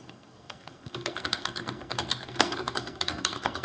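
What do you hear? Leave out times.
Typing on a computer keyboard.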